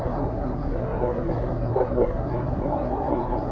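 Steady low hum and rushing, water-like noise of aquarium filtration running, with no distinct events.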